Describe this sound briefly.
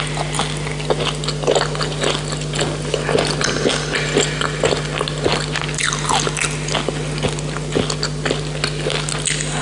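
Close-miked biting and chewing of roasted meat: irregular crunches and wet clicks of the mouth working, over a steady low hum.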